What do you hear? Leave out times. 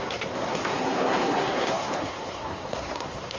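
Wooden canoe pushed through wet mud and into shallow water.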